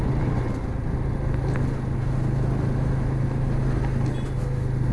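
Motorcycle engine running at a steady cruise, a constant low drone with the rushing noise of the ride behind it.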